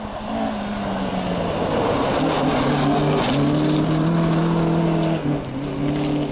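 Ford Escort Mk1 rally car passing at speed on a gravel stage, its engine held high with a loud hiss of tyres and thrown gravel as it goes by about two seconds in. The engine note drops sharply about five seconds in and then holds again as the car pulls away.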